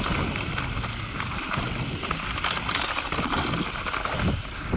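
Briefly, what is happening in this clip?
Mountain bike riding down a dirt trail: tyres rolling over dirt and roots, the bike rattling with frequent short knocks, and wind buffeting the microphone.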